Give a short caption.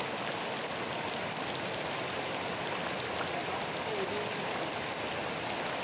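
Steady rain falling: an even hiss filled with the fine patter of countless drops, unchanging throughout.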